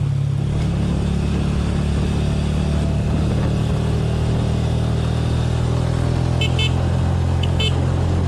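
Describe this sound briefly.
Small motorcycle's engine running steadily as the bike cruises along the road, heard from on the bike, its pitch rising and falling a little with the throttle.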